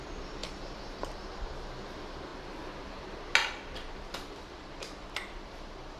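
A few light, sharp clicks and knocks, about six in all, the loudest about three and a half seconds in, as pizza dough is pressed and shaped by hand on a wooden rolling board with a wooden rolling pin in hand, over a steady background hiss.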